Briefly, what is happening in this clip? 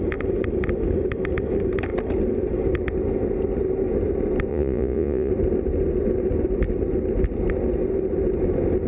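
Steady rush of wind and road noise from a road bicycle ridden at race speed.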